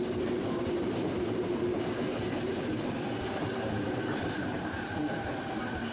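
Tokyo Metro Marunouchi Line 02-series train running out of a tunnel on a curve, its wheels squealing in several high steady tones over the rumble of the running gear. The squeal fades over the last second or two as the train passes.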